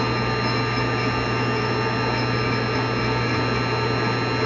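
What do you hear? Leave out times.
Hardinge HLV-H-EM toolroom lathe running steadily with the threading feed engaged, the spindle and feed gearing turning as the carriage travels.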